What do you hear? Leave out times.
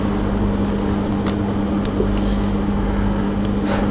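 Steady low electrical hum, with a few faint taps and scrapes of a silicone spatula on a ceramic mixing bowl as thick cake batter is scraped out into a tin.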